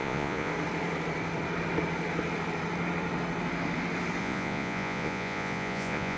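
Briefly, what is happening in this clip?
Speedboat's engine running steadily under way: a steady low hum beneath the rush of wind and water.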